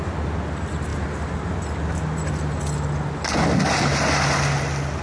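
A standard poodle landing in a dock-diving pool: a sudden loud splash about three and a half seconds in, then spray and water sloshing that die away over a couple of seconds.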